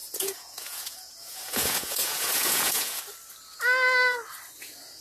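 Leaves and brush rustling as someone pushes through dense undergrowth, loudest in the middle, then about four seconds in a single short, steady-pitched animal call.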